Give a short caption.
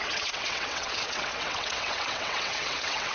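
Muddy water running and trickling steadily into a freshly dug pond hole, with a few short clicks.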